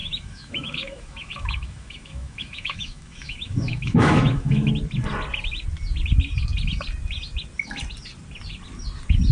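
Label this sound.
duckling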